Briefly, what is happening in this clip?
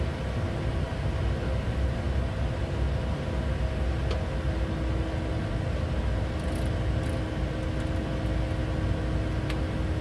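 Steady cockpit noise of a Bombardier Challenger 350 business jet on approach.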